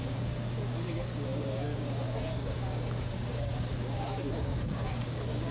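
Indistinct talking over a steady hiss and a low hum, as from a standing steam locomotive simmering at the platform.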